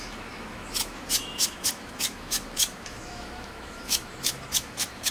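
Metal vegetable peeler scraping the skin off a raw potato: short, quick rasping strokes about three a second, in irregular runs with a brief pause in the middle.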